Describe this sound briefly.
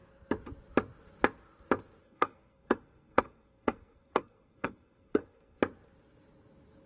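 Carriage bolts being driven into a wooden post by striking their heads with a scrap of 2x4 lumber used as a makeshift mallet.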